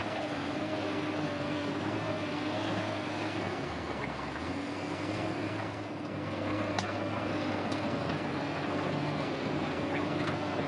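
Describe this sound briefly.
Case crawler dozer's diesel engine working under load while its steel tracks clatter over broken rock as the blade pushes dirt and stone.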